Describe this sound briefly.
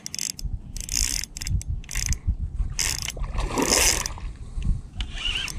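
Spinning reel being cranked in irregular bursts to play a hooked redfish, its gears whirring and clicking against the load of the fish. Wind buffets the microphone with low rumbles.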